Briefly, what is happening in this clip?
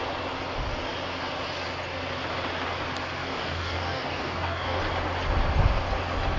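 Tracked hydraulic excavator's diesel engine running steadily under general demolition-site noise.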